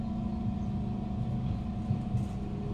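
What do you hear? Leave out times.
Kawasaki C151 metro train's GTO-VVVF traction inverters and motors whining as it pulls away.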